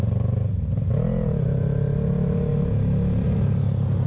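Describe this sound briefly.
Onboard sound of a Yamaha MT-03 motorcycle being ridden through traffic: the engine runs steadily under load with wind rushing over the microphone.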